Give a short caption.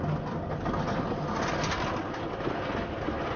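Hard wheels of a manual pallet jack, loaded with a wrapped pallet, rolling and rattling over rough pavement.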